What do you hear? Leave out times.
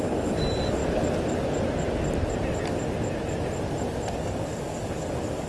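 Steady low rumble of open-air ambience.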